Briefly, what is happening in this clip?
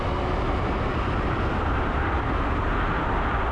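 Dualtron X Limited electric scooter riding at speed: heavy wind and road rumble on the microphone, with the hub motors' thin whine gliding up and down in pitch as the speed changes.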